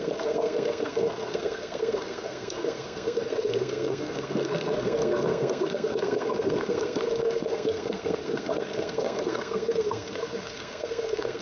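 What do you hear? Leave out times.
Underwater, a scuba diver breathing through a regulator.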